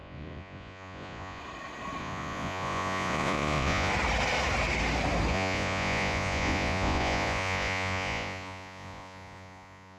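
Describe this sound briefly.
Greater Anglia Class 720 electric multiple unit pulling out, the whine of its traction motors rising in pitch over the rumble of the wheels.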